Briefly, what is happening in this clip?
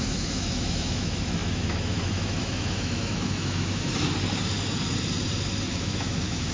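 Caterpillar backhoe loader's diesel engine running steadily as its bucket digs into a pile of crushed stone, with a hiss that swells and fades.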